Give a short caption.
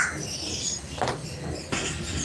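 Crows cawing.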